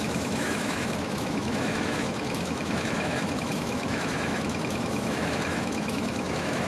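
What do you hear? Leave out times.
An Octans 126WS bag-making machine running: a steady mechanical hum and rattle of rollers and drive.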